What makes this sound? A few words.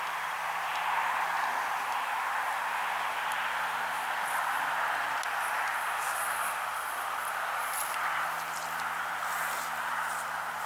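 ambience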